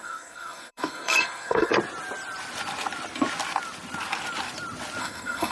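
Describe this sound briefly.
Chunks of potato and eggplant knocked and set by hand into a clay bowl.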